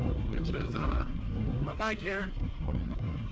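Heavy wind buffeting on a helmet-mounted microphone on a Yamaha WR450F dirt bike at road speed: a loud, continuous low rumble. Two short snatches of the rider's voice come through it.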